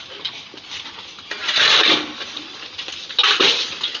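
A steel shovel scraping through wet concrete mix, then a sharp metallic clank about three and a half seconds in as it strikes a steel pan while loading it with concrete.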